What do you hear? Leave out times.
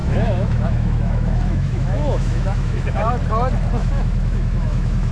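A charter boat's engine idling with a steady low drone throughout.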